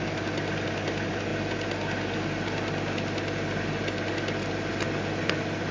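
Steady electric hum of a Red Sea Max 130D reef aquarium's running equipment, pumps and fans, with a low mains-frequency drone underneath. A sharp faint click sounds about five and a half seconds in.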